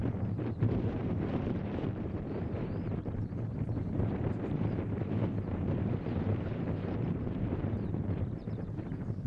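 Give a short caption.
Wind buffeting the camera microphone: a loud, gusting low rumble that swells and dips throughout.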